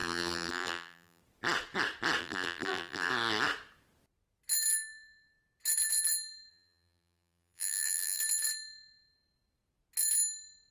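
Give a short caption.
A bicycle bell rung over and over, in single dings and quick trills with short gaps between them.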